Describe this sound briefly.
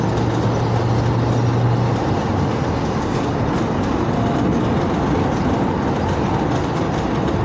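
Sandstorm wind blowing, a steady rushing noise.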